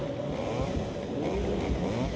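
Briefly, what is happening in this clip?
Stihl chainsaw engine running, its pitch rising and falling again and again as the throttle is worked.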